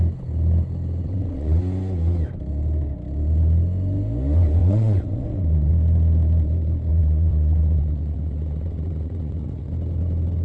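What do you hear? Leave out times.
250cc twin-cylinder two-stroke superkart engine, heard from on board.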